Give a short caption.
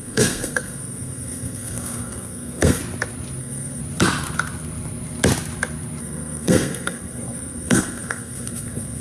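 Double-bit axe (a restored Collins Homestead) striking a tree trunk: seven sharp chops, two, a short pause.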